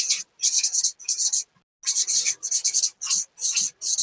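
Red felt-tip marker writing on flip-chart paper: a run of short, faint scratchy strokes as letters are drawn, with a brief pause about two seconds in.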